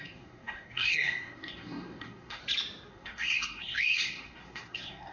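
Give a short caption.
Budgerigars chattering: a steady run of short high chirps and squawks.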